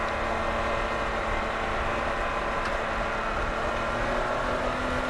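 Can-Am Maverick X3 side-by-side's turbocharged three-cylinder engine running steadily while under way, its note rising a little near the end.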